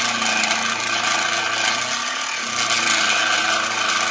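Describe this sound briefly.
Proxxon MF70 micro milling machine with a brushless inrunner spindle motor, its 6 mm end mill taking a cut about 2 mm deep in steel.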